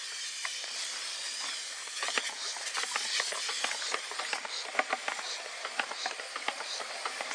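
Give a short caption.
A brush on a stick churning water and crushed ore in a plastic bucket to whip up froth for gold flotation.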